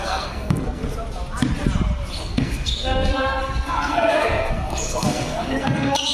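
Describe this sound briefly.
A basketball bouncing on a hard court during a game.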